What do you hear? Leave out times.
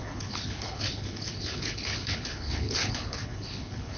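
Two rabbits chewing fresh green leaves: faint, rapid crunching clicks of nibbling.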